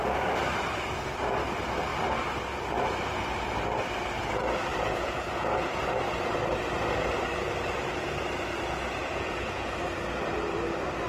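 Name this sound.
truck engine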